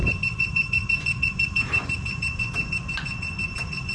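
Handheld combustible-gas leak detector sounding its alarm: a rapid series of high beeps, several a second. It is sensing propane near the lit burners of the gas stove.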